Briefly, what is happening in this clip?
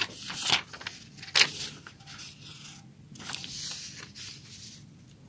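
Thin paper pages of a tear-off daily calendar pad being flipped and rustled by hand.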